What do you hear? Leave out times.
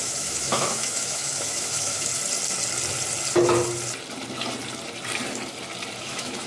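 Ground tomato and onion sizzling in oil in a clay pot as it is stirred with a wooden spatula.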